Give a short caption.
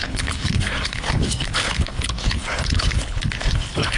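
Footsteps on a concrete walkway, picked up close by a chest-mounted GoPro as a steady run of knocks and scuffs with each stride.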